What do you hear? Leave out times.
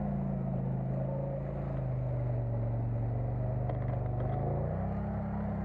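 CFMoto CF-800 side-by-side's V-twin engine running under throttle while driving through mud.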